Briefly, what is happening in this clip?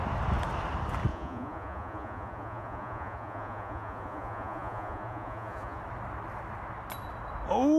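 Gusty wind buffeting the microphone.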